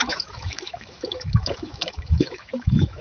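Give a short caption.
Small waves lapping and splashing against shoreline rocks in irregular bursts.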